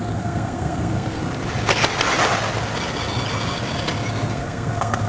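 An electric radio-controlled car passes close by at full speed on a speed-clocking run, a loud rushing sound about two seconds in that fades within about a second.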